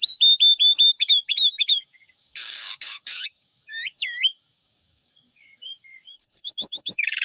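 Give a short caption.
Brown-chested jungle flycatcher singing.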